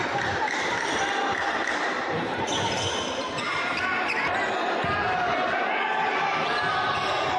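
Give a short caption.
Basketball bouncing on a hardwood gym court during play, with many people's voices in an echoing hall.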